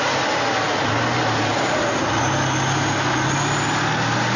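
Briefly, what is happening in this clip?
T-90 tank's 1000 hp V12 diesel running hard under heavy load as the tank tries to drive out of deep mud, its pitch stepping up and down.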